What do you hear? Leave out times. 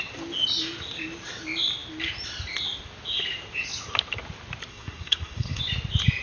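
Small birds chirping and twittering steadily.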